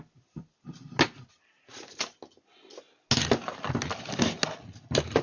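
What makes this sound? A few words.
handling noise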